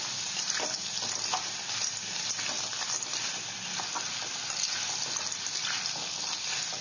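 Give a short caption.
Snails in their shells frying in hot oil with ground spice paste.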